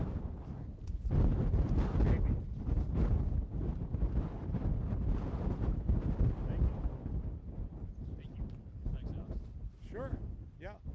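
Wind buffeting the microphone: a loud, rough rumble concentrated in the low end that grows stronger about a second in. A brief voice cuts through near the end.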